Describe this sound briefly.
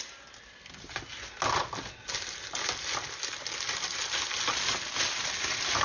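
Plastic packaging of a container of baby spinach crinkling and crackling as it is opened and handled, with a few sharp knocks along the way.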